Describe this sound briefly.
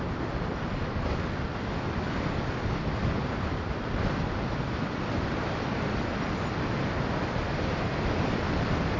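Steady rush of airflow over a gliding sailplane's onboard camera.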